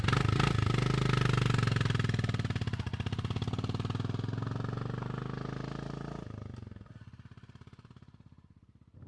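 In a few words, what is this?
motorcycle engine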